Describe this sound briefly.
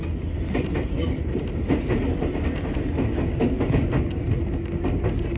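Electric train running, heard from the driver's cab.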